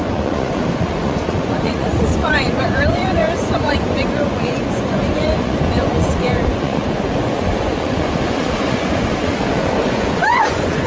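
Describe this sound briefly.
Ocean surf breaking and washing up onto a sandy beach, a steady rushing noise throughout.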